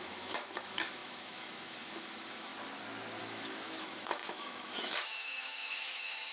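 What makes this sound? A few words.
band saw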